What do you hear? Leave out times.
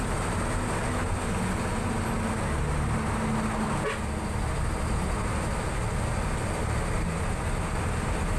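Steady engine and road rumble heard from inside a moving passenger vehicle on a highway.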